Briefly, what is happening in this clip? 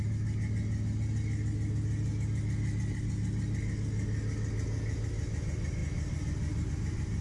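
LS-swapped V8 in an OBS Chevrolet pickup idling steadily through a temporary muffler: still not quiet by any means, but a lot more tolerable.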